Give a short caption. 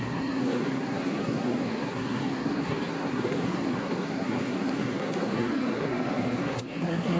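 Carrier reefer container refrigeration unit running, a steady machine hum from its fans and compressor.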